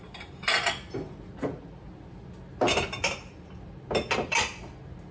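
Dishes clinking and clattering as bowls and mugs are set onto stacks on a kitchen cabinet shelf, in several short bursts of knocks.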